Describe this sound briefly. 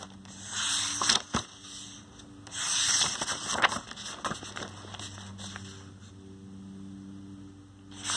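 A picture book being handled, its pages and cover rubbing and rustling in three short bursts. A faint steady hum runs underneath.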